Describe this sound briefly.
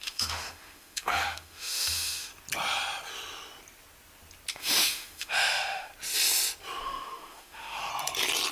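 A person eating very spicy ramen stew: chewing and slurping noodles and broth off a metal fork and spoon, with sharp clicks of cutlery on the bowl and several breathy rushes of air, as he breathes hard against the heat of the chili.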